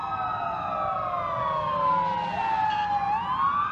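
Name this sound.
police siren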